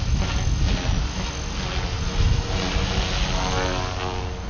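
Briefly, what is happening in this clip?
Blade 330S electric RC helicopter flying overhead: a thin, steady high whine from its motor and a rotor buzz, both dipping briefly in pitch as it manoeuvres.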